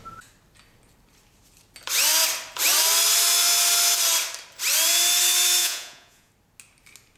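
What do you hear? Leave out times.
A person whistling a tune over light clicks of metal parts being handled.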